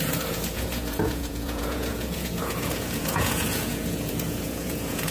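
Apple slices frying in butter and sugar in a metal pan, a steady crackling sizzle, with two light knocks about a second and a half and three seconds in.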